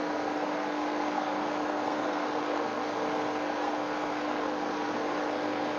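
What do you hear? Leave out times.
Steady electrical hum with a faint hiss underneath, one even tone with overtones that never changes.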